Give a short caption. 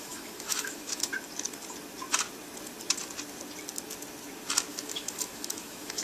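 Cockatiels eating from their food cups: irregular quick clicks and small taps of beaks cracking and picking at seed, over a steady hum.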